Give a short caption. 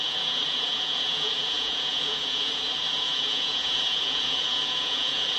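Tank cars of a freight train rolling past, their wheels on the rails making a steady hiss with no breaks or clanks. It is picked up through a live trackside camera's thin-sounding microphone.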